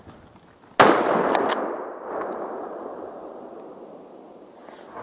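A single scoped hunting rifle shot, with a long echo fading over about three seconds. Two short sharp clicks follow just after the shot.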